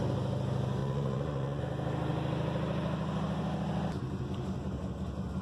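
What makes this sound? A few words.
truck engine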